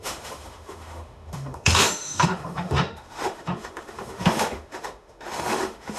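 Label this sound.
sink tap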